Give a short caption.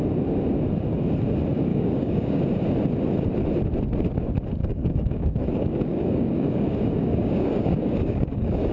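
Wind rushing and buffeting over a GoPro's microphone in paragliding flight: a steady low rush with a few brief dips.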